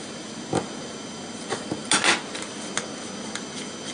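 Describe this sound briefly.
Scattered light clicks and knocks as hands handle a 3D-printed plastic block and its bolts.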